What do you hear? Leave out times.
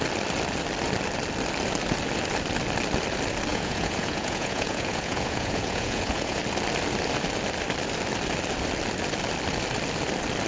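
Heavy rain pouring down in a storm: a loud, steady, dense hiss.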